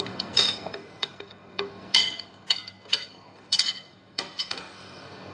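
About ten irregular sharp clinks and taps, some with a short ring, from a ceramic plate knocking against a blender jar as diced mango is tipped and scraped into it.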